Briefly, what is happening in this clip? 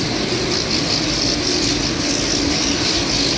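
Dense, continuous high-pitched twittering from a large nesting colony of streak-throated swallows, over a low steady hum.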